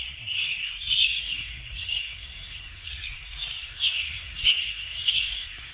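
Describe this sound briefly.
Several songbirds chirping and singing in a dense run of short chirps.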